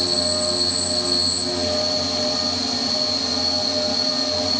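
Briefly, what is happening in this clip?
Flex CNC mill spindle driving an end mill along a shaft under flood coolant, cutting a keyway: a steady high whine over the cutting and coolant noise.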